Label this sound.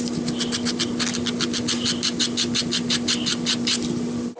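nail file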